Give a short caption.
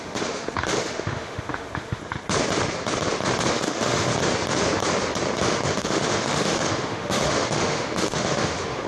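Fireworks display: rapid overlapping bangs and crackling from aerial shells and crackling stars.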